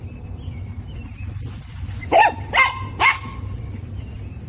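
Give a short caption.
A miniature dachshund barking.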